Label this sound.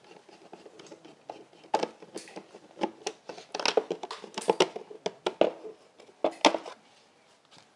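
tool handling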